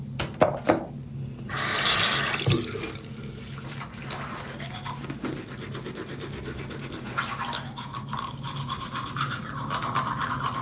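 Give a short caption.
Toothbrush scrubbing teeth, an uneven rasping that goes on and off over a steady low hum.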